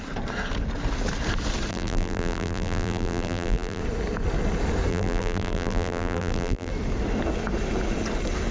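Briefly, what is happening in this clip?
A mountain bike rolling fast along a dirt forest singletrack: steady wind noise on the microphone over the tyres on the trail, with frequent small knocks and rattles from the bike.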